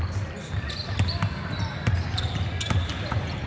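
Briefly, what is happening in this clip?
Basketball bouncing on a hardwood gym court with short sharp knocks as players dribble, over a background of players' and spectators' voices, all echoing in a large sports hall.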